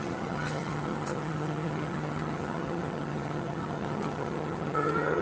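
Steady city street noise with vehicles moving. About four and a half seconds in, a police siren starts up loudly, its wail rising in pitch.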